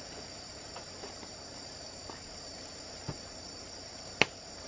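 Steady, high-pitched insect chorus of crickets or cicadas, with a few faint knocks and one sharp click about four and a half seconds in.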